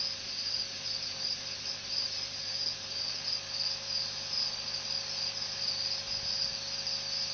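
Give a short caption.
Crickets chirping steadily, a continuous high-pitched trill that does not let up.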